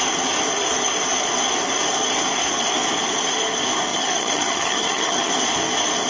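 Country Living grain mill grinding wheat into flour, belt-driven by a pedalled exercise bike: a steady grinding whir with a high whine running through it.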